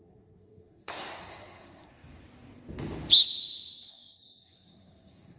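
Pencak silat staff form on a tiled floor: a brief rush of noise about half a second in, then a heavy thud as the performer drops low, followed at once by a sharp knock from the wooden staff striking the tiles, with a high ringing tone that fades over about a second.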